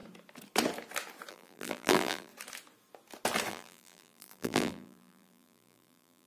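Plastic snack wrappers crinkling as chocolate and biscuit packets are set down on a cloth-covered surface one after another: four sharp bursts of crinkling, a little over a second apart.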